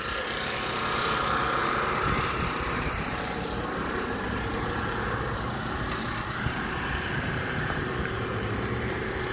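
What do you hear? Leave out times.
Motor vehicle engines and road traffic: a steady engine hum throughout.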